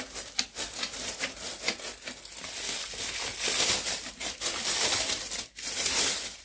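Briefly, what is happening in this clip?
A mass of old slime squeezed and squished by hand inside a plastic bin liner: irregular sticky clicks and pops mixed with the crinkling of the plastic bag.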